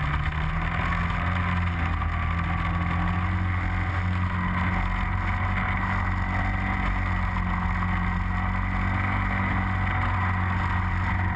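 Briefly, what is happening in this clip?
Quad (ATV) on snow tracks running steadily under load through deep snow, its engine note wavering a little with the throttle.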